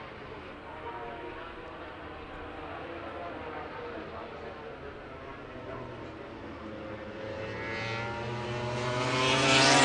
British Motorcycle Grand Prix ... moto grand prix ... free practice two ... copse ... lavalier mics clipped to sandwich box ...